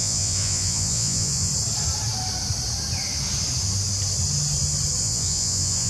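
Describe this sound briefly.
Steady, shrill drone of insects calling in the forest, with a low hum that swells and fades and a few faint short chirps.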